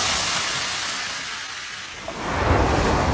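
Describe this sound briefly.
Diet Coke and Mentos eruption.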